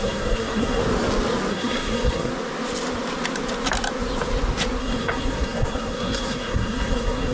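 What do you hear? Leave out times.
A colony of honeybees buzzing around an open hive, a steady hum.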